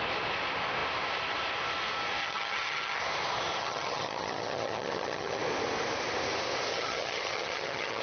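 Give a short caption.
Airbus A380-800's four Rolls-Royce Trent 900 turbofans on final approach and through the flare to touchdown.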